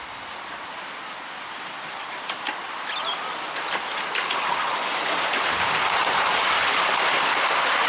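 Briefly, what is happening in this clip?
Miniature railway train, hauled by a petrol-engined loco, running past on the track.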